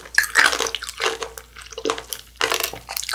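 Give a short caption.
Close-miked eating sounds of a white strawberry: wet, squishy bites and chewing in quick irregular bursts.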